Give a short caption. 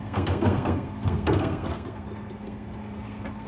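Scania P320 refuse lorry's diesel engine running steadily to drive the hydraulic bin lifters on its Dennis body, with repeated knocks and bangs of plastic wheelie bins being tipped, shaken out and rolled about.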